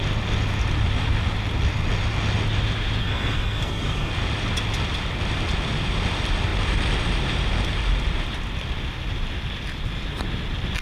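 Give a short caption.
Car driving along a gravel dirt road: steady tyre and engine rumble with wind on the microphone.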